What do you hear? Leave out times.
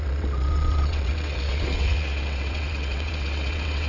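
Caterpillar 277B compact track loader's diesel engine running steadily.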